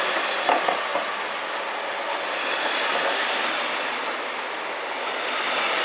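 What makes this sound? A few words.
train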